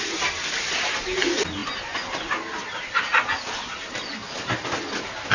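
Scattered short animal calls among light knocks and clicks.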